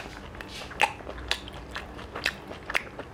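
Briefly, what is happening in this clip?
A man chewing a mouthful of octopus curry with rice, mouth closed: irregular wet clicks and smacks of chewing.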